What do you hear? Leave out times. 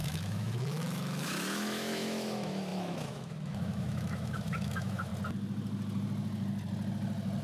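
A 350 V8 on a motorized bar stool running through open headers, a steady low-speed rumble.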